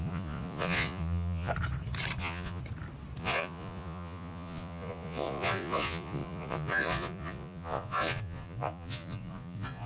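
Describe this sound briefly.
A metal spoon clinking and scraping against plastic feeding bowls as wet cat food is dished out, in irregular sharp clicks, over a steady low hum.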